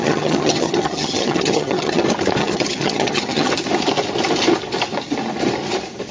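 Plastic toy dump truck being pushed over stone paving, its wheels giving a continuous fast rattle.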